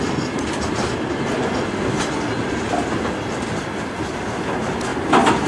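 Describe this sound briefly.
Freight train of four-axle open gondola wagons rolling past, a steady rolling noise from the wheels on the rails, broken by bunches of sharp knocks as the wheels cross rail joints.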